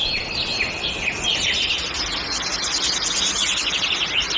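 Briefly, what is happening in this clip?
Forest bird chorus.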